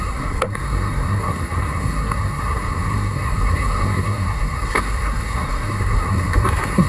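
Motorboat under way: a steady low engine drone mixed with wind and water noise. Two sharp knocks come through it, one just under half a second in and one about four and a half seconds in.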